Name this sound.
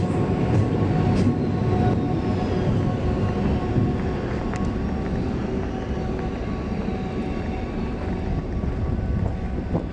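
metro train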